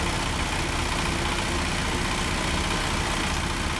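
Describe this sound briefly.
Cat 320D2 GC excavator's diesel engine idling steadily.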